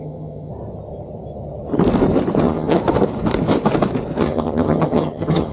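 Footsteps crunching and rustling through dry leaves and brush, starting about one and a half seconds in and going on in an irregular run of crackles.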